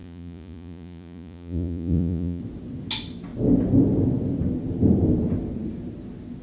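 Thunder rumbling in three deep swells for about four seconds, with a brief sharp crack about a third of the way in. A steady low hum runs underneath.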